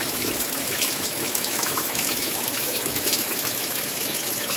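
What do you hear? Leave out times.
Steady rain, with water dripping and trickling off the edge of a corrugated roof.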